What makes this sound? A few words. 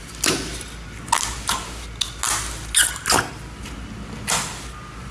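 plastic cup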